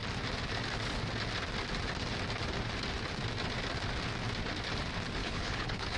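Heavy rain drumming steadily on a car's roof and glass, heard from inside the cabin as a dense patter of countless drops.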